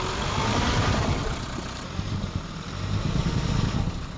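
Toyota Land Cruiser 100's 4.2-litre diesel engine running under light load as the SUV creeps forward, stuck in deep snow. The engine note swells about a second in and again a little past three seconds.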